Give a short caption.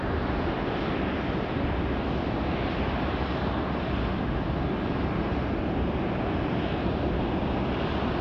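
Jet engines of an Airbus A380 running steadily as the airliner rolls along the runway after landing: a loud, even rushing roar that does not rise or fall.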